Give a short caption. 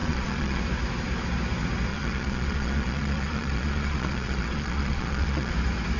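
2014 Chevrolet Silverado's V8 idling steadily, heard from inside the cab.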